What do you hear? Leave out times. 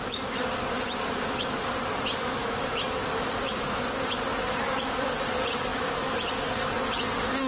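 Honeybees buzzing at the entrance of a top bar hive as foragers leave and land: a steady, dense hum with a pitched drone, overlaid by frequent short ticks.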